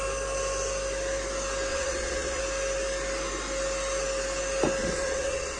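A small electric motor whirring steadily with a thin high whine, and two light clicks near the end.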